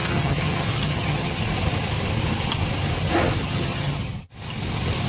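Paratha sizzling in oil on a flat iron tawa, with steel tongs pressing and scraping it, over a steady low hum. The sound cuts out for an instant about four seconds in.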